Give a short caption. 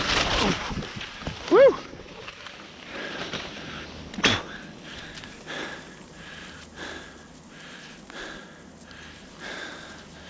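Skis scraping and hissing through chopped-up snow, with a few brief squeaks.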